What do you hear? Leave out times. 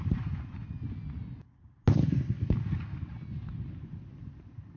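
Aerial firework shells bursting.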